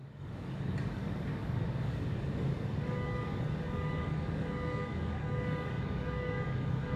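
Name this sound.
traffic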